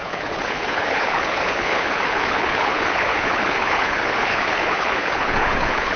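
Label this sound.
audience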